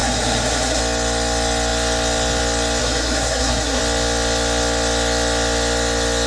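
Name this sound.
air compressor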